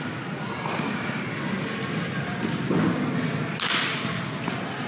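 A dull thud, then a sharp smack of a baseball into a leather fielding glove just under four seconds in, as a ground ball is fielded. A short sharp click follows near the end, over a steady background hiss.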